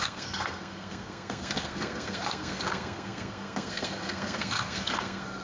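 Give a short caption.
CP3004 high-speed K-cup filling and packing machine running, with a steady hum under frequent sharp clacks and clicks from its pneumatic cylinders and indexing cup plate.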